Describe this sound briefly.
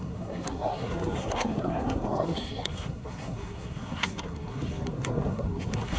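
Wind buffeting an outdoor microphone over choppy open water, a steady low rumble.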